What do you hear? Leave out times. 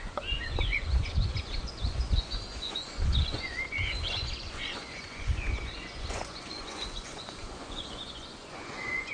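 Small birds chirping and singing on and off throughout.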